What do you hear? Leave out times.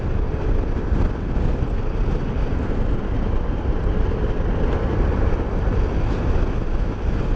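Yamaha NMAX 155 scooter at riding speed, about 60 km/h and gaining slightly: steady rush of wind and road noise with the single-cylinder engine's hum beneath it.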